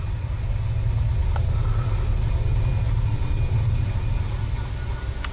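A low rumble that swells toward the middle and eases off again, with a faint click or two.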